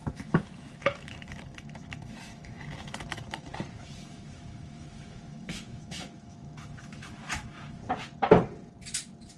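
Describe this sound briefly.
Containers and tools being handled and set down on a workbench: irregular clinks, taps and knocks.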